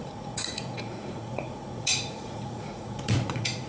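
A metal spoon clinking and scraping against a ceramic plate in about five short, separate clicks, the loudest about two seconds in.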